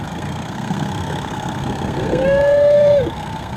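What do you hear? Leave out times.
A tiny Johnson 1.2 hp two-stroke outboard running steadily while it is swung round on its mount to go in reverse.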